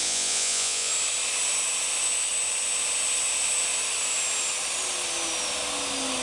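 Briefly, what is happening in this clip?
Sears Craftsman woodworking router switched on.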